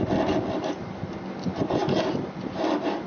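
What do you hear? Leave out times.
Round needle file rasping in the notches on the spine of a 4 mm N690 stainless steel knife blade.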